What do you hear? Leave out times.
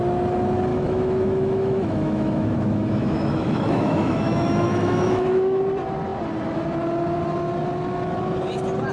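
A sports car's engine under hard acceleration, its pitch climbing and dropping back at each of a series of upshifts.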